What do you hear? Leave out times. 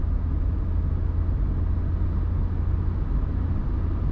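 Mercedes 190D's 2.5-litre five-cylinder OM602 turbodiesel running under steady cruise, a continuous low drone with road noise and a faint steady whine.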